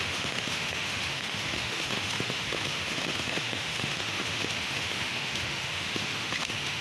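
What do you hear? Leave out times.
Heavy rain of a rainstorm falling steadily on hard surfaces: a dense, even hiss of drops.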